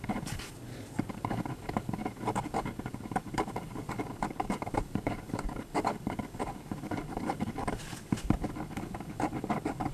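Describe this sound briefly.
Sakura Pigma Micron fineliner nib scratching and tapping on paper in many short, irregular strokes while tiny figures are sketched.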